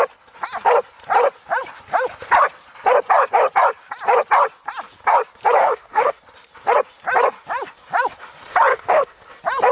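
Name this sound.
dog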